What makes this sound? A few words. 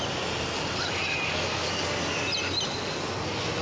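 birds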